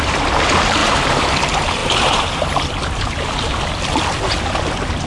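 A boat on open sea: a steady low hum with wind on the microphone and water washing past the hull.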